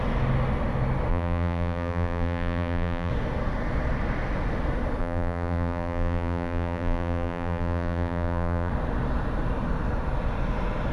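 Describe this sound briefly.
Jet airliner engines running steadily.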